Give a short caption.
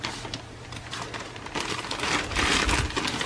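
Heater bags and packaging crinkling and rustling in irregular bursts as heated ration meal pouches are pulled out of their flameless-ration-heater sleeves.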